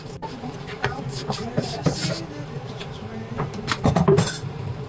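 Plastic tubs being set down on a stainless-steel worktop: a few light knocks, then a louder clatter of knocks about four seconds in, over a steady low hum.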